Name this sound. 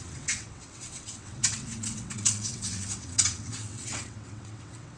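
candle lighting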